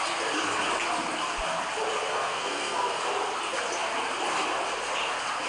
Goslar, Germany - Wasser in Kanal, der in Tunnel verschwindet
vor den Marienfelsen